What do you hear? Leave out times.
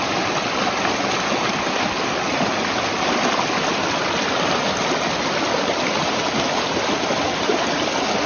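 Shallow mountain stream rushing and splashing over rocks in small rapids: a steady, even water noise with no breaks.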